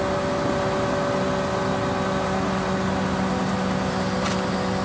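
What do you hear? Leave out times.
Kato truck-mounted mobile crane's diesel engine running steadily under load with a droning hum while it works the hydraulics to swing and lower a suspended vehicle.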